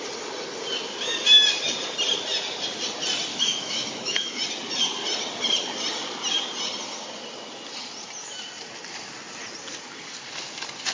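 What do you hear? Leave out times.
High-pitched animal calls.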